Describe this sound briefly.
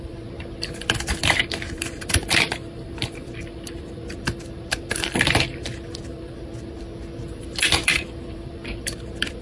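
Utility knife blade shaving and slicing a bar of soap, giving short, crisp, crunchy scrapes in irregular strokes.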